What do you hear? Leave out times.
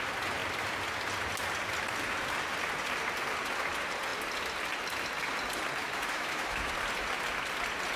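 Audience applauding steadily: dense, even clapping that holds at one level throughout.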